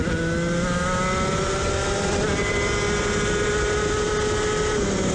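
Racing kart's engine at high revs, heard from on board the kart: its pitch climbs slowly, holds steady, then drops a step about five seconds in.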